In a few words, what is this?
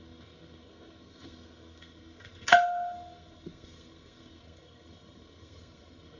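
dent puller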